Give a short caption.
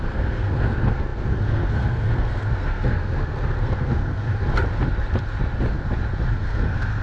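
Wind buffeting the microphone of a camera on a racing bicycle at speed, a steady low rumble.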